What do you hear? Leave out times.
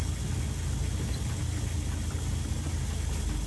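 Mitsubishi L300 pickup engine running steadily while driving loaded, heard from inside the cab, with a constant low rumble.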